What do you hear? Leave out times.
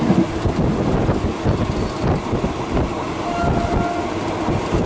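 Passenger train running along the track, heard from inside the carriage at an open window: a steady rumble and wheel noise.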